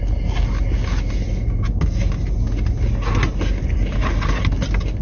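Steady low hum of a car's engine idling, heard from inside the cabin, with a few faint rustles.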